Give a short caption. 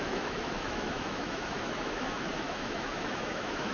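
Fast-flowing glacial river rushing over stones, a steady, unbroken sound of water.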